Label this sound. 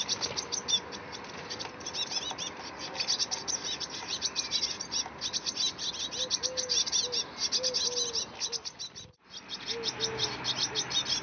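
blue tit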